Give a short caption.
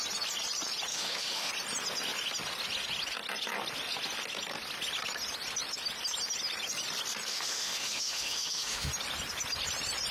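Dense, continuous twittering of a large flock of caged European goldfinches.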